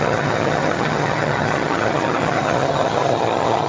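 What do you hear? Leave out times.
Ford 400 V8 of a 1977 Lincoln Continental running steadily under an open hood, with an occasional tap that is thought to be the cooling fan hitting its shroud.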